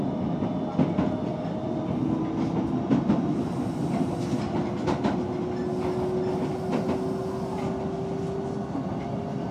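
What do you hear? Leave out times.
Osaka Metro 66 series electric train running: a steady rumble of wheels on rail under a motor whine that rises slowly in pitch, with scattered clicks of wheels over rail joints.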